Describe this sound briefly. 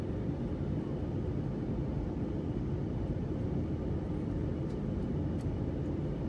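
Steady cabin noise of a jet airliner in flight: the low, even noise of its turbofan engines and the air rushing past the fuselage, heard from a window seat inside the cabin, with a faint steady hum over it.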